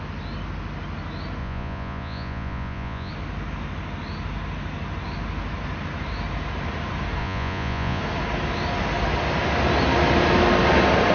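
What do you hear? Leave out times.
Two Freightliner Class 66 diesel locomotives approaching, their EMD two-stroke V12 engines making a low, steady drone that grows louder as they near.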